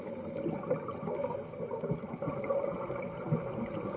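Underwater sound picked up through a camera's waterproof housing: a steady rumbling crackle of a scuba diver's exhaled bubbles and the water around the camera. A brief high hiss comes about one and a half seconds in.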